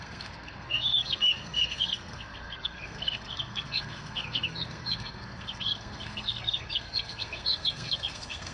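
A brood of day-old meat chicks peeping: many short, high cheeps overlapping almost without a break, after a brief lull at the start.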